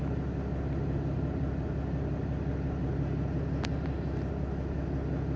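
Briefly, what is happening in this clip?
Mercedes-Benz OM642 3.0-litre V6 diesel idling steadily at about 690 rpm, with the coolant still below operating temperature.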